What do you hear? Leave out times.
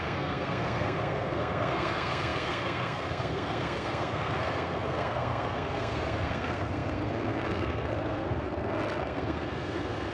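BAE Hawk T2 jet trainers' Rolls-Royce Adour turbofan engines running: loud, continuous jet engine noise with a steady whine, swelling and easing a few times.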